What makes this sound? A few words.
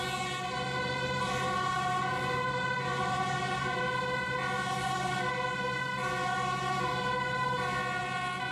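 fire engine siren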